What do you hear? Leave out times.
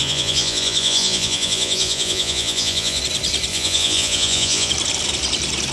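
Electric motor and gearbox of an RC Land Rover D90 off-roader running at a high-pitched whir with a fast flutter while its wheels spin and churn water in a basin.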